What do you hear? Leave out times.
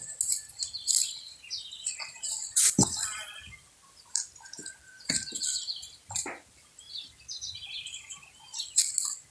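Small birds chirping now and then, with scattered sharp knocks and rustles as kittens scramble over and under an upturned plastic lid in dry straw.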